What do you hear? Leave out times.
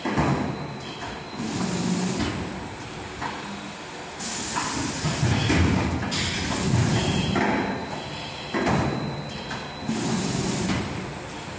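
Motorcycle brake-cable wire melting-cut and bumping machine running through its work cycle.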